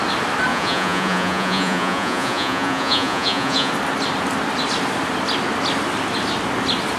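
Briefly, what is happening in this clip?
Small birds chirping.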